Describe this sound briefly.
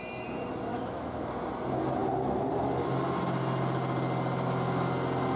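JR East GV-E400 diesel-electric railcar running along a station platform.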